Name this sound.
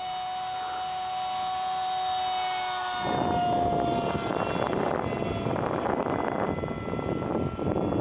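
model jet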